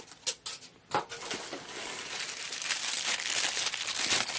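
Clear plastic packaging bag being handled and crumpled, with a continuous crackly crinkling from about a second in, after a few short clicks at the start.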